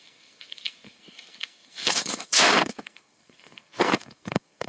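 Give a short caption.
Handling noise from a handheld phone: faint ticks.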